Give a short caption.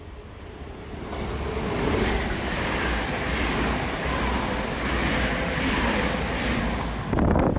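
Yellow NS double-deck passenger train passing through the station at speed. It builds as it approaches.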